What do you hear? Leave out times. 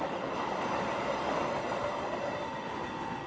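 Freight train rolling past a level crossing: a steady rumble and clatter of wagon wheels on the rails.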